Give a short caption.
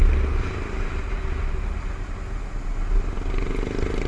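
Kawasaki KLR 650's single-cylinder four-stroke engine running while riding, its pitch rising and falling several times with the throttle, over a steady low rumble.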